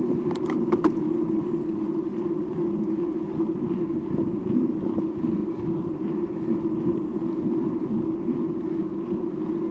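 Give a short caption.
Mountain bike rolling steadily on an asphalt lane: tyre hum mixed with wind noise on the camera microphone.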